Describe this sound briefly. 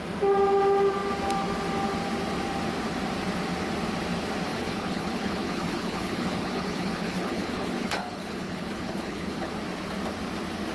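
Railway passenger coaches rolling slowly past on the rails with a steady rumble.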